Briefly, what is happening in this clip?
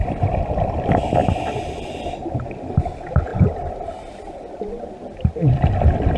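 Scuba diver breathing through a regulator, heard underwater.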